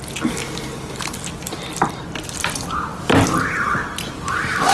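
A whole raw chicken being handled and turned over on a wooden cutting board: soft wet squishing and small clicks, with one sharp knock about three and a half seconds in.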